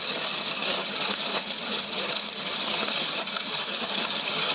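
Steady crackling hiss, dense with small crackles, over a faint low hum.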